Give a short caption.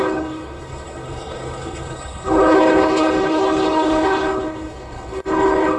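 Diesel locomotive's multi-chime air horn sounding the grade-crossing signal: two long blasts, one short and one long.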